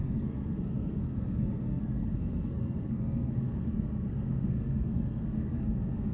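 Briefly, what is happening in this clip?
Steady low rumble inside the cabin of an Airbus A350 taxiing, its Rolls-Royce Trent XWB engines running at low taxi power.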